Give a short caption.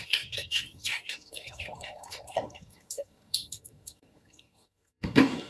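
Ice being crunched between the teeth.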